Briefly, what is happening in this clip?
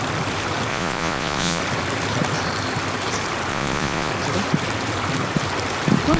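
Steady hiss of running water.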